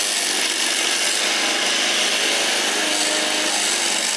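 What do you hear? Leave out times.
Walk-behind gasoline push mower's small engine running steadily while cutting grass, heard from a distance.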